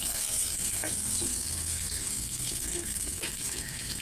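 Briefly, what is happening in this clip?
Semolina-coated mackerel sizzling in hot oil in a frying pan, with a few sharp clicks scattered through it. The sizzle fades gradually.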